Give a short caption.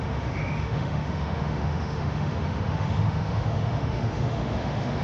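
Outdoor city ambience: a steady low rumble of distant traffic.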